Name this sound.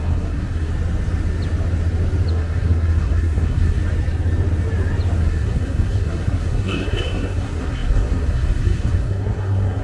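traffic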